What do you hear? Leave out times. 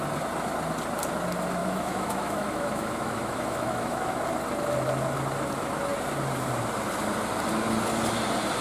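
Large coach bus idling at a stop with a steady engine rumble.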